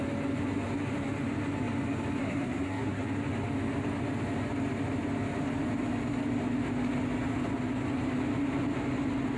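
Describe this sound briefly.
Steady drone of a vehicle under way: engine and road noise.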